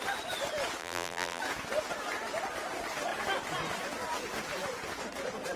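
Audience laughing and applauding at a joke: many voices laughing over continuous clapping.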